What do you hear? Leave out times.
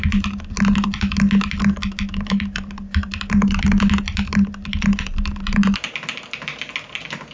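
Fast, continuous typing on an Alice-layout custom mechanical keyboard with lubed Strawberry Milk linear switches, an acrylic plate and case, and Osume Strawberry Milk keycaps: a dense run of rapid key clacks.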